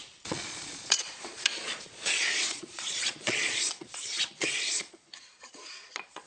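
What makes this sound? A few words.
table saw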